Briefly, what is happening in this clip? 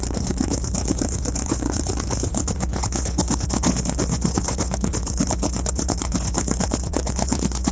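Boat motor running steadily at low speed, a constant low hum with a dense rattle over it.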